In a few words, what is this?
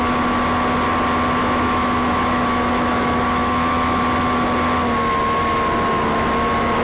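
aircraft motor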